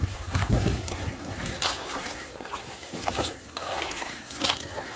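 Water sloshing and splashing around a wooden rowboat under oars as it comes alongside a jetty, with scattered light knocks and splashes.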